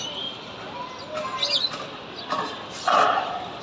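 Birds chirping in short, scattered calls, with a brief louder sound about three seconds in.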